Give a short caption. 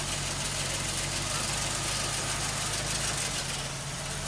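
Jeep Cherokee's engine running steadily at low revs as it crawls slowly over a rocky trail ledge.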